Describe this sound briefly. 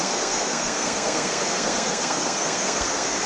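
Steady rush of a fast-flowing river current, even and unbroken.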